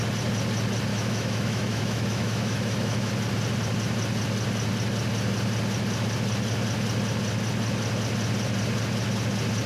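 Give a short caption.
Truck engine idling, a steady low hum that holds the same speed throughout.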